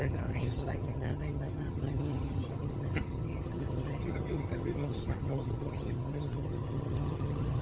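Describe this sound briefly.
Scania Enviro400 double-decker bus's diesel engine heard from inside the passenger saloon, pulling away and running under load with a deep steady rumble.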